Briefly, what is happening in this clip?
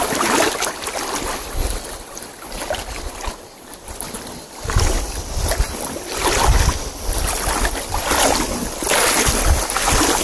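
Shallow, fast-flowing creek water running over stones.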